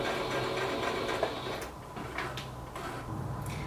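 Singer electric sewing machine running steadily as it stitches the side seam of a skirt closed, dying down about halfway through.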